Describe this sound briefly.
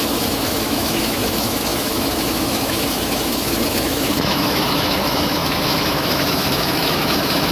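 Heavy rain falling on and around a stopped R32 subway car, a steady rushing downpour with a few faint clicks.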